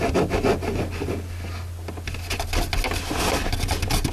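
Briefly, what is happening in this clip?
Fingertips tapping and drumming on the plastic housing of a Canon PIXMA printer, with a heavy thudding close to the microphone.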